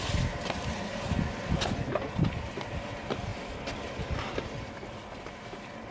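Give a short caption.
Wind buffeting the microphone in uneven low rumbles, with scattered sharp clicks and ticks.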